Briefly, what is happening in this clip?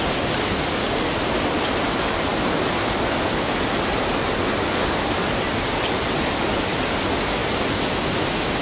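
Steady rush of water tumbling through the weir outflow.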